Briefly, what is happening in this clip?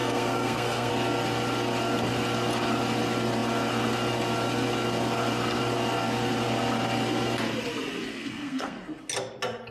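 Metal lathe running at a steady speed with a hum and a whine.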